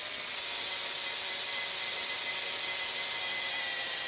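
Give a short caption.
Kenwood Chef stand mixer motor running with a steady high whine, spinning the whisk in an empty bowl. The speed dial is being turned.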